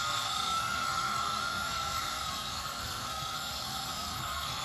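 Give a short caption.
Avro Vulcan XM655's Rolls-Royce Olympus turbojet engines running steadily on a ground run, a high whine over a rushing roar.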